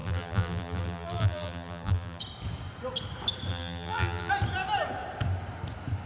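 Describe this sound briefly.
A basketball bouncing on a hardwood court, with scattered short knocks, and players' distant shouts and calls echoing in a large sports hall.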